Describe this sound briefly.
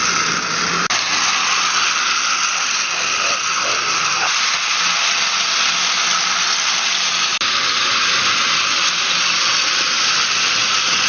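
Battery-powered TOMY Trackmaster toy train motors whirring, their plastic gearing rattling steadily as the trains run along plastic track.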